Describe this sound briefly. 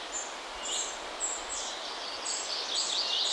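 Several small birds chirping and trilling, many short high calls over a faint outdoor hiss.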